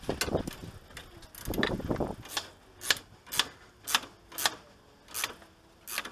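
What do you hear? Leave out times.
Spanner ratcheting on the top nut of a front anti-roll bar drop link as it is tightened.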